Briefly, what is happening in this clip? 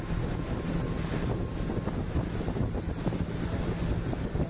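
Motor of a small wooden riverboat running steadily under way, with wind buffeting the microphone and water rushing past the hull.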